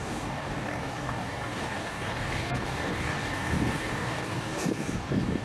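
A vehicle engine idling steadily, with faint voices of people nearby from about four seconds in.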